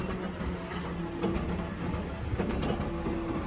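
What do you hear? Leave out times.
Automated side-loading garbage truck running while its hydraulic arm empties a wheeled trash cart into the hopper and lowers it back down. A steady hum rises and falls under a few sharp clanks from the cart and arm.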